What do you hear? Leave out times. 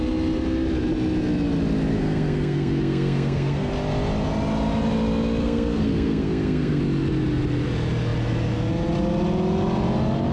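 2021 Aprilia RSV4 Factory's V4 engine, heard from the bike, revving up and easing off over and over as it is ridden hard through a run of bends.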